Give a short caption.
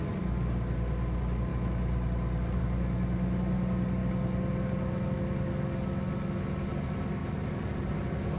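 Mercedes-Benz O 405 G articulated bus's diesel engine idling steadily while the bus stands still.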